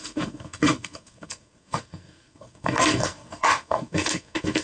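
Clear plastic blaster shell and magazine adapter being handled and pressed together: a string of irregular clicks and knocks, the two loudest about three and three and a half seconds in.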